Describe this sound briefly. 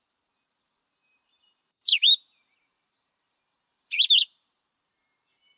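A vireo singing.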